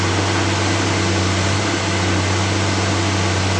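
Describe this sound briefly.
Caterpillar 336D L ME hydraulic excavator's six-cylinder C9 diesel running steadily at working revs while the machine swings and digs, a loud, even low drone.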